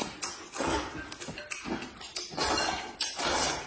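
Noodles being slurped loudly from a bowl of soup, several slurps in a row with short pauses between.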